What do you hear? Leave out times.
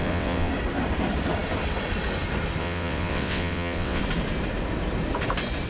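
Freight train cars rolling past close by, double-stack container well cars and refrigerated boxcars: a steady, loud rumble and rattle of steel wheels on the rails.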